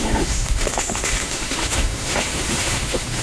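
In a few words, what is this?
footsteps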